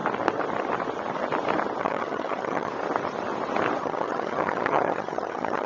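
Cars passing on a road close by, each one a swell of tyre and engine noise that rises and fades, over a steady rush of wind on the microphone while moving. Scattered light clicks and rattles.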